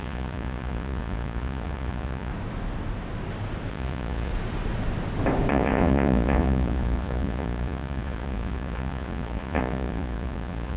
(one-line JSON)
{"title": "Punto Franco Nord, Trieste, Italy - wind moves iron gate", "date": "2013-09-11 15:30:00", "description": "Trieste, punto Franco Nord, abandoned former stables building, wind is moving the iron gate, heard inside the building.\n(SD702, AT BP4025)", "latitude": "45.67", "longitude": "13.76", "altitude": "3", "timezone": "Europe/Rome"}